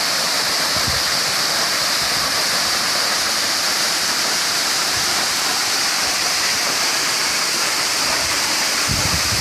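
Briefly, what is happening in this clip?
Horsetail waterfall up close: a loud, steady rush of white water falling onto rocks and into the pool below.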